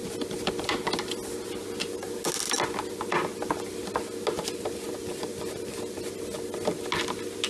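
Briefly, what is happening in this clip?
Scattered light clicks and scrapes of a screwdriver turning screws out of a coffee maker's plastic base.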